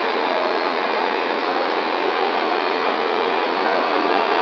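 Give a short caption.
Battery-powered ride-on toy quad bike driving across a tiled floor: a steady whirring of its electric motor and gearbox with the rolling of its plastic wheels, mixed with the din of a large indoor hall.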